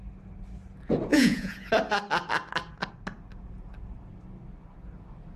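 A man laughing: a longer laugh about one and a half seconds in that breaks into a quick run of short bursts, then another brief laugh falling in pitch near the end.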